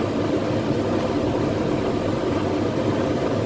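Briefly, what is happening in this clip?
Steady machine hum with an even hiss, unchanging throughout, with several steady droning tones in it.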